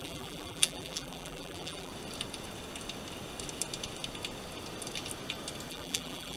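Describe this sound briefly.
Underwater ambience heard through a camera housing.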